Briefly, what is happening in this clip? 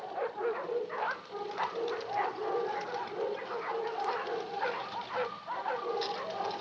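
Several dogs barking and yelping, their calls overlapping and going on without a pause.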